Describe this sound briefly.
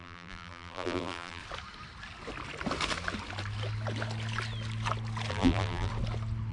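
A hooked fish splashing and thrashing at the surface as it is reeled in beside a kayak, with scattered water splashes and clicks.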